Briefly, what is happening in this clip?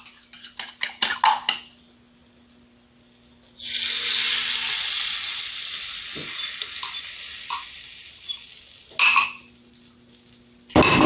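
Banana-and-egg pancake batter sizzling as it is poured into a hot buttered nonstick frying pan.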